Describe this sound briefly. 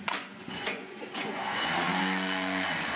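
Fly ash brick making machine running.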